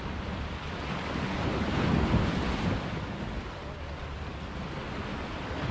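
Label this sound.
waves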